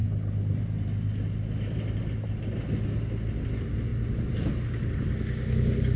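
Motorboat engine droning steadily, growing a little louder about five and a half seconds in.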